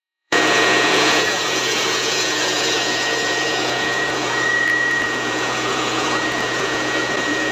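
Electric flour-mill machinery running steadily: a loud, even whirring noise with a constant high whine, starting abruptly about half a second in.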